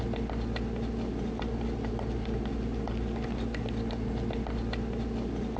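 Scattered small clicks and light taps of hands handling a generator's air intake hose and its hose clamps, over a steady low hum.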